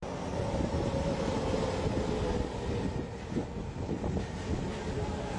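Electric commuter train approaching and pulling into the platform: a steady rumble of steel wheels on rails with a humming tone.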